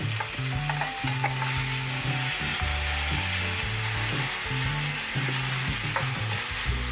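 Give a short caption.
Marinated chicken drumsticks sizzling steadily as they fry in a non-stick pan.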